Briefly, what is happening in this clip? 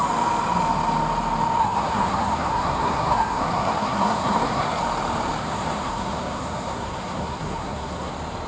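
Great Western Railway Class 165 diesel multiple unit pulling away, its underfloor diesel engines working under load.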